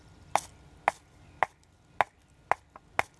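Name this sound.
taps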